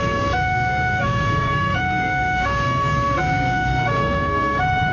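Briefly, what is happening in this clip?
Railway level-crossing warning alarm sounding its new alarm tone: two pitches alternating back and forth in a steady, regular pattern, with traffic rumble underneath.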